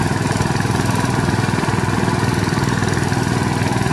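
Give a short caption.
VST Shakti 130 power tiller's single-cylinder diesel engine running steadily under load as it pulls its cage wheels through wet paddy-field mud.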